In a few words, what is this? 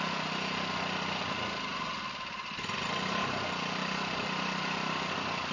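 small engine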